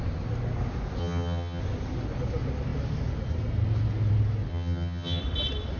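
Steady rumble of city street traffic with indistinct voices around, and a brief high tone near the end.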